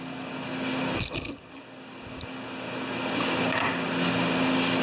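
A few light knocks and clicks from tools and gear being handled, over a steady low hum.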